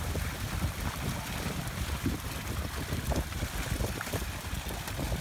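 Wind rumbling on the microphone, with water splashing and sloshing as a scoop net lifts fish out of a fishing net.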